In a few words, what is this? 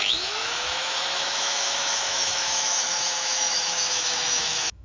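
metalworking tools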